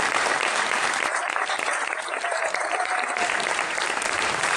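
Audience applauding, with many single sharp claps standing out.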